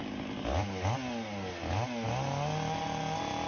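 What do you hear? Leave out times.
Stihl MS 660 two-stroke chainsaw running.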